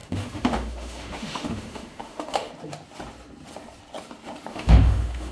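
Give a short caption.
Hands handling cardboard packaging: a paperboard product box being slid and pressed into a cardboard shipping carton, with irregular rustling, scraping and small knocks.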